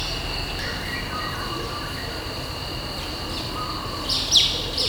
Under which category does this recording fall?
Soundscapes > Nature